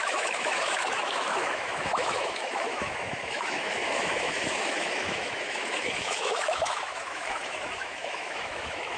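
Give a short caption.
Ocean surf.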